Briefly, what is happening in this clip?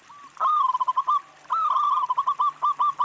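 Local perkutut (zebra dove) cooing in repeated short phrases.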